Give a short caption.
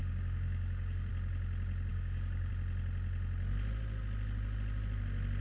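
Excavator's diesel engine running steadily at idle.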